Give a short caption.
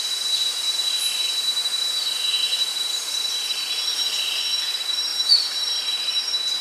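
Rainforest insects calling.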